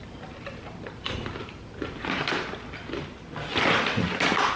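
Snack bag crinkling and rustling as it is handled, in short bursts that grow louder and denser near the end.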